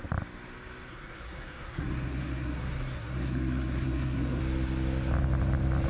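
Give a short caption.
Motorboat engine running under way, with water rushing along the hull.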